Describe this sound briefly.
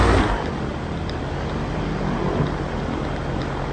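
AutoGyro MTOsport gyroplane's engine and pusher propeller running steadily while taxiing.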